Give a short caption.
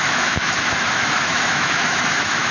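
Heavy rain pouring steadily onto grass, trees and flooded ground.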